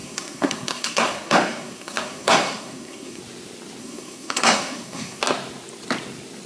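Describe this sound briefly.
A Sphynx cat chewing and clawing at the torn edge of an office chair's backrest: irregular crunching and scratching clicks, some single and some in quick clusters.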